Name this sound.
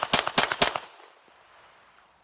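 pistol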